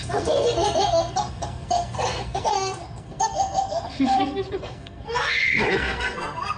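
A baby laughing hard in repeated bursts, with a high rising-and-falling squeal about five seconds in.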